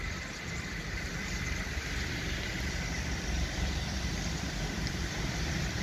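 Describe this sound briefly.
Small petrol engine of a portable rail track machine running steadily at idle.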